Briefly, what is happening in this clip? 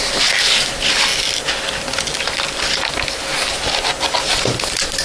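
Close-miked crinkling and crackling of something being handled, with scattered sharp clicks throughout and soft hissy patches in between.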